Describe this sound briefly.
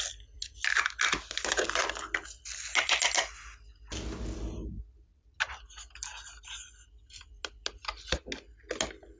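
Hands handling small plastic toy cases over a tray of slime: irregular plastic clicks and taps, with crackling rustles of glitter and sequins being tipped out.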